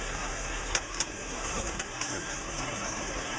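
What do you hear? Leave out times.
Peterbilt 320 garbage truck's diesel engine running as it moves slowly along the street.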